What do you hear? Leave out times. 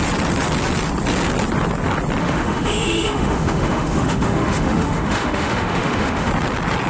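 Wind rushing over the microphone of a Royal Enfield Bullet single-cylinder motorcycle at highway speed, with the engine running underneath.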